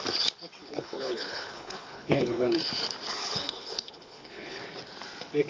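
Short snatches of voices in three brief bursts, with a few sharp knocks and rustles between them from people scrambling over grass and rock.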